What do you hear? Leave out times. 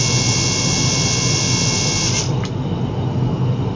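A small water-circulation pump hums steadily under a high-pitched whine of several steady tones from the ultrasonic transducer.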